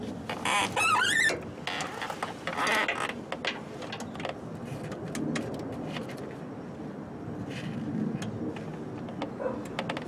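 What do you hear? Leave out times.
Scattered light metallic clicks and taps of a hand and tools working at a starter motor bolt.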